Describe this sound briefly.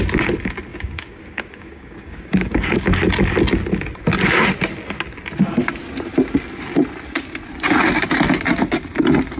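Plastic esky being shaken and rocked on a steel bench, with a drink can knocking and rolling about inside it in liquid nitrogen.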